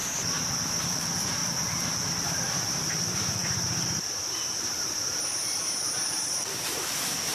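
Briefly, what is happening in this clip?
A steady, high-pitched chorus of crickets or similar insects trilling without a break.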